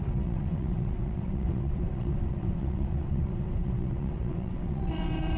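Steady rumble of a commuter train car running at speed, heard from inside the car. About five seconds in, the train's horn starts to blow, a held chord of several tones that the riders liken to a sick goose.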